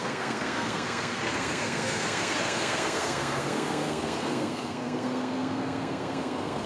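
Heavy-haul tractor unit pulling a railcar on a low-loader trailer, passing slowly: steady engine drone and tyre noise. A low engine hum comes up in the middle.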